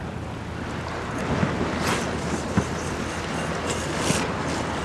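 Wind buffeting the microphone over small waves washing against a rocky shore, with a few short clicks.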